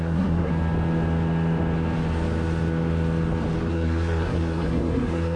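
Small boat's outboard motor running at a steady pitch while the boat is underway, over a steady rush of wind and water.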